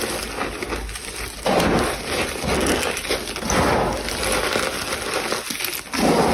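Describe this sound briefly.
Dry chalk crunching and crumbling as it is crushed and squeezed by hand, a gritty crackling that swells and eases in repeated waves.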